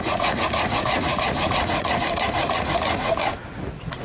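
Plane iron in a honing jig rubbed back and forth on an extra-extra-fine diamond sharpening plate, quick even rasping strokes about five a second, with pressure on one corner to camber the edge. The strokes stop about three seconds in, followed by a light click.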